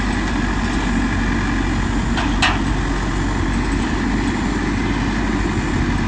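Maxxi NDR 102L rice combine harvester's diesel engine running steadily as the tracked machine drives slowly down off a truck, with one brief sharp knock about two seconds in.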